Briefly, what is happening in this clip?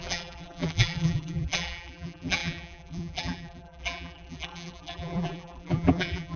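Irregular rustling, scraping and knocking from handling the plastic wrapping and plywood lid of a wooden packing crate full of bubble-wrapped valves, over a steady low hum.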